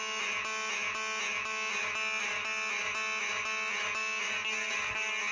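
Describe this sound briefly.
Several Simplex 4903 electromechanical fire alarm horns sounding together on march time.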